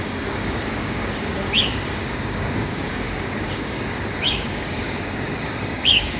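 A small bird chirping four times, short high chirps a couple of seconds apart, over a steady hum of distant city traffic.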